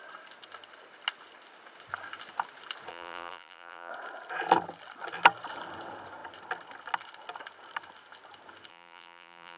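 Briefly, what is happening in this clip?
Underwater sound of a spearfisher swimming: a steady hiss with swishes of water.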